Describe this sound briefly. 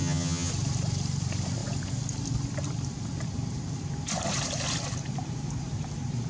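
Lake water sloshing and splashing as monkeys swim and clamber around a half-submerged log, with three sharper splashes and a steady low hum underneath.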